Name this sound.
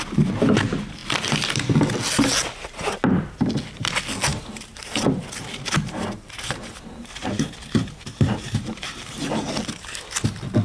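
router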